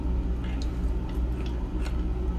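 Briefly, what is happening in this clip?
Light, irregular clicks and taps of a wiring harness and its connectors being handled against a minibike's metal frame, over a steady low hum.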